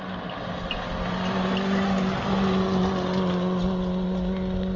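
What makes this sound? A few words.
rally car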